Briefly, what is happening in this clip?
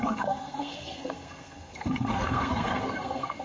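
Underwater recording of scuba divers' exhaled air bubbling up, in repeated surges over a steady watery hiss.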